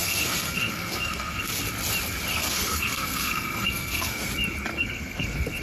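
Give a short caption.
Night insects calling.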